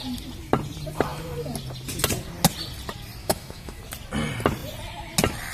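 Meat cleaver chopping goat meat on a wooden log chopping block: a series of sharp, separate chops, about two a second and unevenly spaced.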